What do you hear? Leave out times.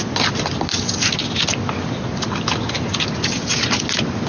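Photocards being slid into the pockets of a plastic binder sleeve page: faint, scattered crinkles and light clicks of card against plastic.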